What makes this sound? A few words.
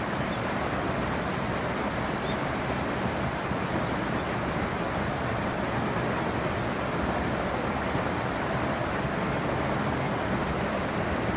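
rushing noise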